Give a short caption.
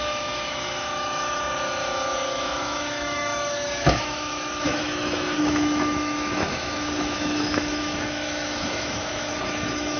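Hydraulic power unit of a vertical textile baler running with a steady pitched hum.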